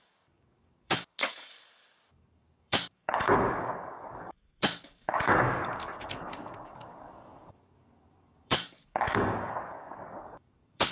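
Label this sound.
air rifle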